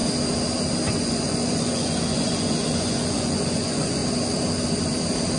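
Holztek PRO-R1A CNC nesting router running, a steady high whine over a hum. Near the end a whine rises quickly in pitch.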